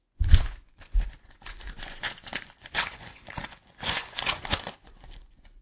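Metallised foil trading-card pack wrapper being torn open and crinkled by hand: a knock about half a second in, then a busy run of crackling and tearing that thins out near the end.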